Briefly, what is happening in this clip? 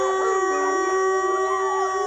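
A man howls through cupped hands, imitating a she-wolf's calming howl meant to quiet the pack.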